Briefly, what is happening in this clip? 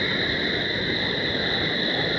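Muddy floodwater rushing down a wadi channel in a steady, even rush.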